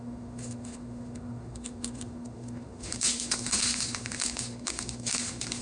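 Clear plastic bags of round diamond-painting drills being handled, crinkling and rustling. The crinkling is sparse and faint at first and gets busier and louder from about two and a half seconds in.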